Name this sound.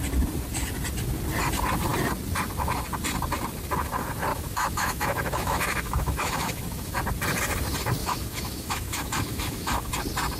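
marker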